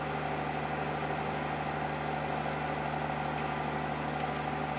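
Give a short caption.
Engine of a mobile boat hoist running with a steady hum while it lowers a yacht into the water in its slings.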